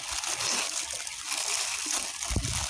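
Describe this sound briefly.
Dry rice poured from a plastic bag into a metal wok: a steady hissing patter of grains on metal.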